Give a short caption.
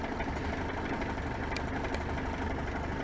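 A 1930 Ford Model A's four-cylinder flathead engine idling steadily, purring along on its newly installed FSI distributor.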